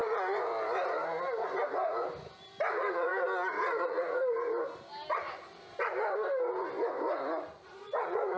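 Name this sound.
dog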